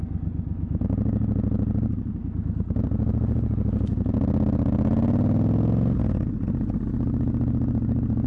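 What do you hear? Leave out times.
Triumph Scrambler 1200 XC's 1200 cc parallel-twin engine running through city riding.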